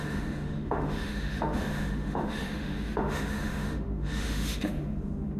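A man whispering close into another man's ear: breathy, unvoiced speech with sharp little attacks, stopping about four and a half seconds in. A low steady hum sits underneath.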